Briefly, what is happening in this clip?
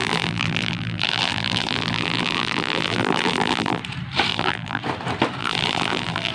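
Thin plastic carrier bag crinkling and rustling in irregular bursts as hands move cardboard firework boxes around inside it.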